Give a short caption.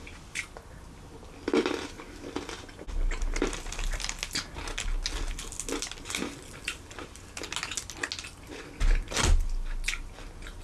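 Close-miked eating: a person biting, chewing and crunching food, with many small wet clicks and crackles.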